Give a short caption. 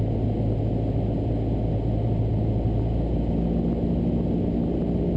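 Cessna 172 single-engine propeller plane in flight, heard from inside the cabin: a loud, steady drone of engine, propeller and airflow.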